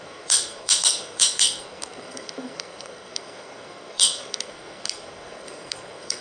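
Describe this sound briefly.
Steel Speedcuffs rigid-bar handcuffs clacking as the cuffed wrists are twisted and moved.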